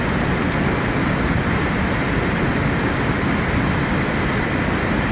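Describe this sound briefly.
Steady rushing noise, even throughout, with no separate knocks or clicks and a faint high whistle.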